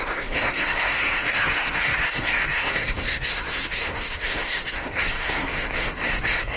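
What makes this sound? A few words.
sanding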